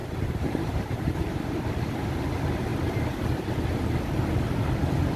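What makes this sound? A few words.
fire truck engine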